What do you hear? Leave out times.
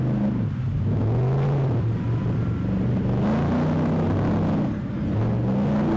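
High-performance speedboat's engines running hard, their pitch rising and falling again and again as the throttle is worked.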